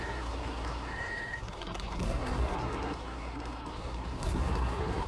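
A vehicle's reversing alarm beeping in single high tones about once a second, stopping after the second beep, over a steady engine rumble. The rumble grows louder in a few swells.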